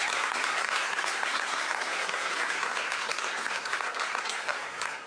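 Audience applauding with dense, steady clapping that thins to a few scattered claps and dies away near the end.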